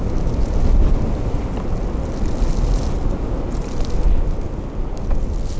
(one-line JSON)
{"title": "Punnetts Town, UK - Gusty Wind, Icy Snow", "date": "2017-01-12 19:20:00", "description": "First snow of Winter 16/17 with wind gusting. Tascam DR-05 placed on fence post with wind muff using internal microphone.", "latitude": "50.96", "longitude": "0.31", "altitude": "130", "timezone": "GMT+1"}